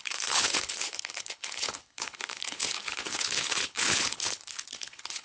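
Small clear plastic bags of diamond-painting rhinestones crinkling as they are handled, in irregular bursts of crackle.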